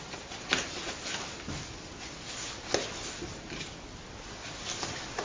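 Willow rods rustling and scraping against each other as they are bent and woven by hand into a basket base, with a few sharp clicks.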